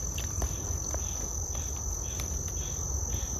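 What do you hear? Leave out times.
Insects calling in a wetland: a steady high-pitched trill.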